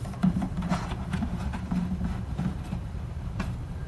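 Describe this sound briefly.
Hands fitting the plastic cap onto a Mercedes W210 washer fluid reservoir: faint rubbing and tapping of plastic on plastic.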